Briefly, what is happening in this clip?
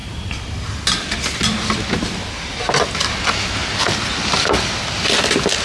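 A knife cutting through a crisp, charred wood-fired pizza crust on a stone tray.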